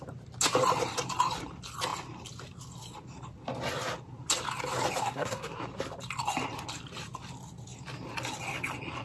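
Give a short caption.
Hollow ring-shaped ice packed with freezer frost, cracked and pulled apart by hand and crunched between the teeth.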